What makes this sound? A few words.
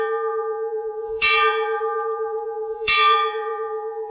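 church bell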